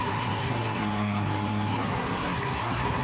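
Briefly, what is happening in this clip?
Traffic at a busy city intersection, with cars and trucks driving past.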